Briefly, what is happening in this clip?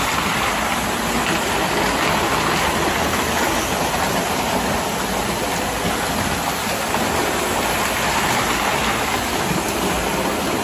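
Toy O-gauge model ALCO diesel locomotives running on tinplate track: a continuous rumble and rattle of wheels and motors.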